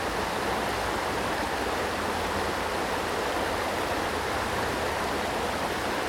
Byker Bridge, Newcastle upon Tyne, UK - Ouseburn River
Walking Festival of Sound
13 October 2019
Ouseburn River
13 October, ~15:00